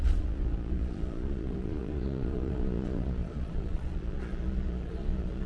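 Steady low rumble of background noise, with a faint hum in the middle stretch and a single click just after the start.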